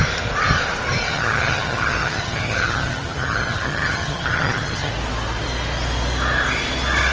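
Repeated harsh bird calls, about one to two a second with a short break before the last few, over a low steady hum.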